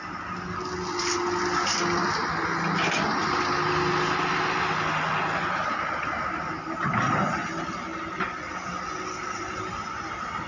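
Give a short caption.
Hydraulic excavator's diesel engine running steadily under load while it digs and loads gravel, with a few sharp clanks and scrapes from the bucket and gravel.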